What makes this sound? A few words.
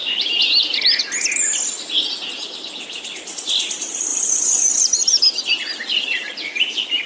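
bird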